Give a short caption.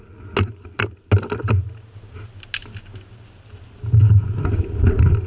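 Mountain bike rolling over a rough dirt and leaf-litter trail, heard through a bike-mounted action camera: a steady low rumble of wind and tyre noise, with frequent sharp rattles and knocks from the bike over bumps.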